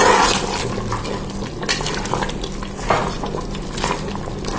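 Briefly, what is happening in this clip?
A spoon stirring thick goat head curry in a pressure cooker, scraping and clinking against the metal pot at irregular moments, with the curry simmering underneath.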